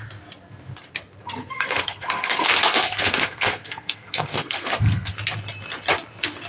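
Plastic zip-lock bag crinkling and rustling as it is handled and opened, a run of quick, irregular crackles.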